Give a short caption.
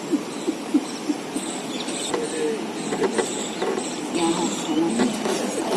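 Plastic Volkswagen Polo tail-light assembly being handled.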